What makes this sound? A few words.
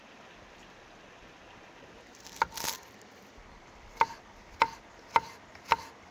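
knife chopping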